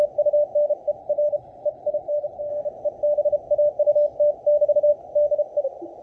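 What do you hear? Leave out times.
Morse code (CW) signal received on a Belka-DSP shortwave receiver in CW mode: a steady beeping tone keyed on and off in dots and dashes over muffled band hiss.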